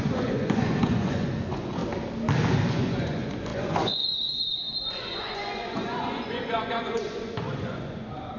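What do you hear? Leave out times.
Basketball bouncing and thudding on a hardwood gym floor during a youth game, with players' and spectators' voices echoing in a large gym hall.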